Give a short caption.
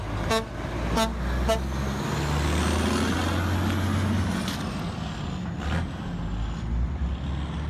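Heavy dump trucks driving past, their diesel engines running with a low rumble and tyre noise rising and falling as each passes.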